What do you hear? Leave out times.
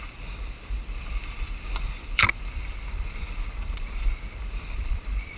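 Mountain bike riding along a dirt singletrack, heard from the rider's camera.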